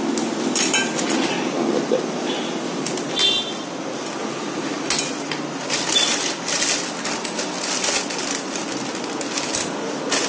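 Hands handling small pump fittings and a plastic bag of O-rings: scattered clicks and rustling, with two sharp clinks, one about three seconds in and one about four and a half seconds in, over a steady low hum.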